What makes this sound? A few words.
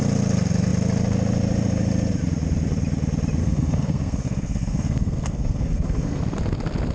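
motorcycle engine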